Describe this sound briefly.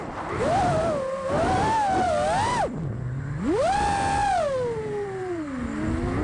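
5-inch FPV quadcopter's brushless motors (T-Motor Pacer V3 2207 1750KV) and props whining.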